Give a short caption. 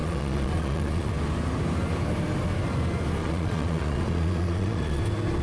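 Engine and road noise of a 2007 Gillig Phantom transit bus heard from inside while it drives: a steady, loud low engine hum.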